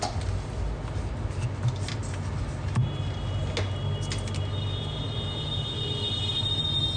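A few light clicks and taps of the multimeter test leads and circuit board being handled on the bench, the sharpest about a third of the way in, over a low steady hum. A faint steady high-pitched tone sets in about halfway through.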